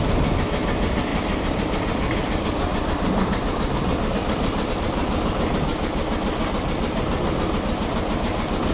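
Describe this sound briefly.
Heavy engine-driven machinery running steadily with a fast, even, rhythmic clatter.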